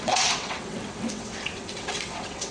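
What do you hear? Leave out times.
Scattered light taps, clicks and rustles on a tile floor as a baby handles a plastic snack cup and pats the floor while a large dog noses and licks up dropped puffs beside her.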